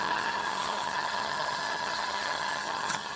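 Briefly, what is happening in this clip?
An electric tool runs with a steady whir and a constant hum.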